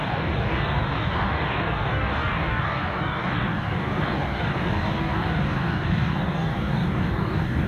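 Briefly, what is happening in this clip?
Airbus A330-200F freighter's jet engines running as it rolls out down the runway after touchdown, a steady noise with a faint whine that falls slowly in pitch as the aircraft moves away.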